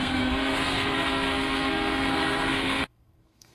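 Union Pacific Big Boy 4014 steam locomotive's whistle blowing one long, steady chord of several tones over a loud rushing noise. It cuts off abruptly about three seconds in.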